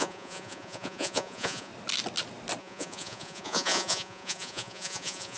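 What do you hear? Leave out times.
Knife chopping and tapping on a plastic cutting board.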